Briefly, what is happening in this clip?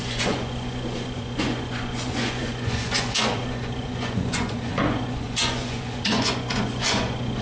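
About a dozen irregular sharp knocks and taps from hand work on a steel-framed cabinet with a wooden top.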